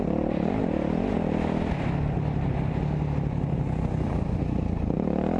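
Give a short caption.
Dirt bike engines revving up and falling back again and again as they ride a trail, the pitch rising and dropping with the throttle through the whole stretch.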